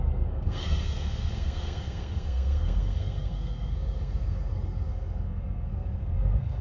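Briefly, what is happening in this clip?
Truck cab interior while driving: steady low engine and road rumble.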